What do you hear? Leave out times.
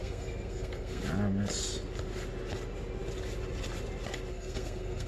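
A stack of 1984 Topps baseball cards being flipped through by hand, cardboard cards sliding off the pile one after another.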